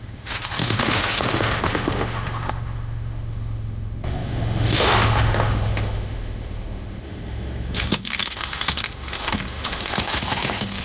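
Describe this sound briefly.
A car tyre rolling over and crushing objects: crackling.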